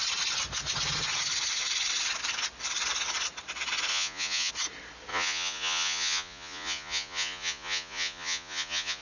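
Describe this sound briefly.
Sandpaper rubbed by hand over a small carved wooden fishing-lure body: a faint, irregular scratching in many quick short strokes.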